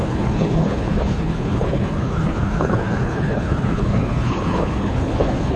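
A siren wailing slowly up and down, heard faintly over a steady low rumble.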